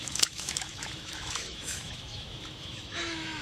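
Splashing and sloshing in shallow muddy water as a large fish is grabbed by hand and lifted out, with scattered sharp slaps and a loud snap about half a second in. Near the end comes a short falling voiced sound.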